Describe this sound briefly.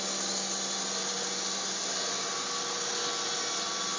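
Rhino 500 band sawmill cutting through a log: its motor drones steadily as the band blade runs through the wood.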